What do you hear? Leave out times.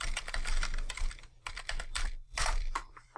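Typing on a computer keyboard: a quick run of keystrokes entering a username and password.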